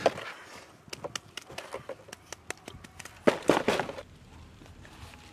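Handling noises: irregular crisp clicks and crackles as hands move roasted birds on sticks over a fresh palm leaf. A denser, louder flurry comes about three and a half seconds in, stopping about four seconds in.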